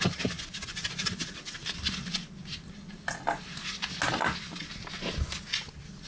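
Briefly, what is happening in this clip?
Hand screwdriver turning small screws into a plastic power-drill casing: faint scraping and handling noise with scattered clicks.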